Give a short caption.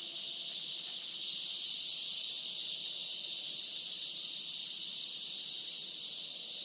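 A steady, high-pitched insect chorus.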